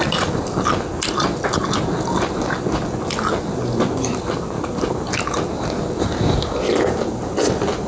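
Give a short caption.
Close-miked chewing and crunching of asinan Bogor: raw bean sprouts and cabbage with crackers in sauce, with wet mouth clicks.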